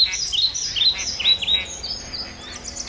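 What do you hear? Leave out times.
Small songbirds singing: a dense run of quick, high chirps.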